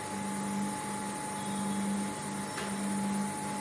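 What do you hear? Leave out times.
Steady drone of foundry machinery on a vacuum-process molding line.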